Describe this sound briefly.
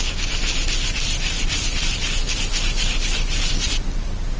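A wall being painted: repeated rubbing strokes of paint being spread across the surface, some long and some short, with brief pauses between them.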